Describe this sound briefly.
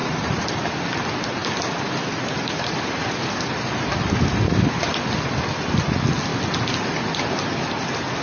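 Steady rain falling on a wet tiled rooftop: a constant hiss sprinkled with sharp ticks of individual drops.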